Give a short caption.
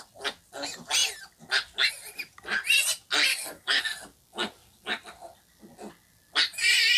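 Piglet grunting in short, rapid grunts.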